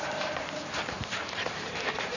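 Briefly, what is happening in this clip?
A football being juggled on the foot: a run of light, irregular taps as the ball is struck again and again, over faint background voices.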